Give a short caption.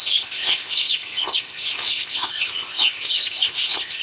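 Country chicks peeping.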